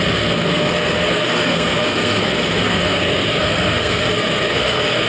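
Steady machine hum and hiss of an indoor electric go-kart arena, with a faint steady tone running through it.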